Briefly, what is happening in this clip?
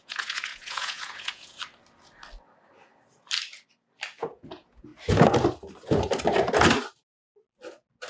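Cardboard box and its contents being handled: irregular bursts of paper and cardboard rustling and scraping.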